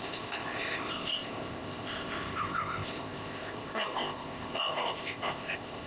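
A man's breathy gasps and short laughs as he reacts to the taste of the spring's mineral water, with loose bursts of laughter about four and five seconds in. The mineral-spring fountain's water runs steadily underneath.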